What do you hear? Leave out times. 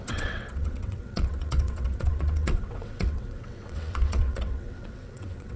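Typing on a computer keyboard: irregular key clicks at an uneven pace.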